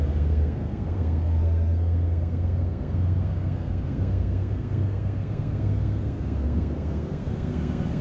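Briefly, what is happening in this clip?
Road traffic in a busy city street heard from a moving bicycle: motor vehicle engines and tyre noise.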